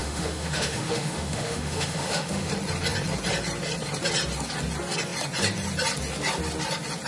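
Spatula scraping and tossing chicken, mushrooms and leek around a wok in repeated quick strokes, over the sizzle of the hot oil.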